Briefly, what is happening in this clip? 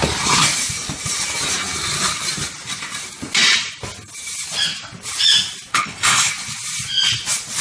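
A raccoon handling a broom on a wooden floor: light scrapes and taps, with short high squeaks.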